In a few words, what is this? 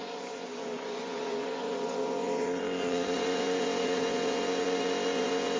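lawn mower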